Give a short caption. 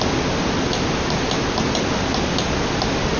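Irregular series of about twenty faint, sharp clicks from clicking to handwrite pen strokes on a computer screen, over quiet room tone.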